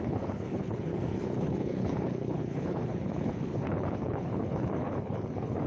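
Wind rushing over the microphone of a moving motorcycle, with the bike's engine and road noise underneath as it picks up speed. The rush is a little louder about one and a half to two and a half seconds in.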